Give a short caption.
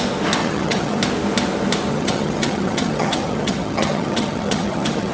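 CHM-1700II high-speed paper sheeter cross-cutting four rolls of 64 gsm coated paper at 203 cuts a minute.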